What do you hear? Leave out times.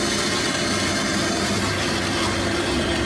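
Kasto SSB-A2-CNC-CC automatic vertical band saw running, its blade sawing through rectangular metal tubing with a steady hum and grinding hiss.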